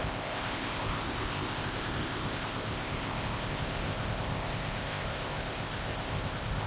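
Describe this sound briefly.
Muddy floodwater from a heavy downpour rushing past in a torrent, carrying debris: a steady, unbroken noise of running water.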